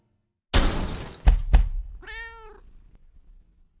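A sudden crash with two sharp knocks, followed by one short call that rises and then falls in pitch.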